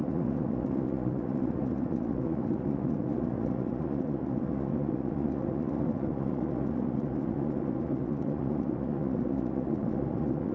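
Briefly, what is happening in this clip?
Steady drone of a passenger airliner in cruise, heard from inside the cabin: even engine and airflow noise with a low hum.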